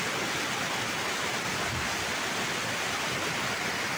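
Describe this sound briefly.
Steady rushing of a waterfall pouring into a pool.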